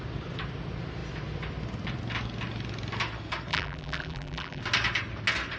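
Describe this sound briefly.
Low, steady diesel engine rumble from locomotives.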